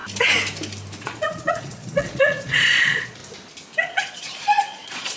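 Dachshund whining and yipping with excitement at someone arriving home, several short high-pitched calls, with its paws scratching and tapping at the door.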